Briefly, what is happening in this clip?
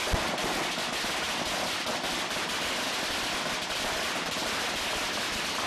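Several long strings of Chinese firecrackers hung on a rack going off at once: a very loud, dense, unbroken rattle of cracks with no pause.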